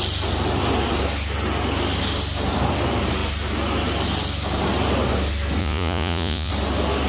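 Carpet-cleaning extraction wand spraying and vacuuming with a steady rushing hiss over a constant low hum from the machine. The hiss dips briefly about once a second, in time with the wand's passes.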